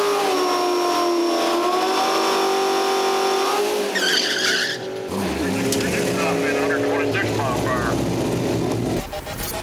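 Cammed 2006 Corvette Z06 V8 held at high revs with tyre squeal, as in a burnout. It then drops to a lumpy low-rpm rumble, with a whoosh near the end.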